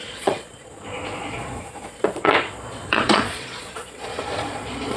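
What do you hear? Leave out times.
A small wooden stick and marking tools being handled on a hard tabletop.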